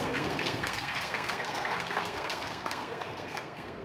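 Audience applause after an ensemble's piece ends: dense, steady clapping with a few voices calling out at the start, easing off slightly toward the end.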